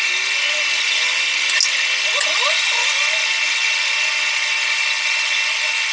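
A steady high-pitched electrical hum with hiss, broken by two sharp clicks a little over half a second apart, about two seconds in.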